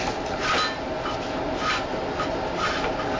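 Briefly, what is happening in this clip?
Drain inspection camera's push cable being fed down a roof drain stack: a steady hum with frequent clicks and rattles as the camera head and cable knock along the pipe.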